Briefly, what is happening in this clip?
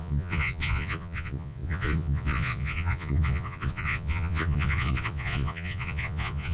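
Continuous typing test on two keyboards.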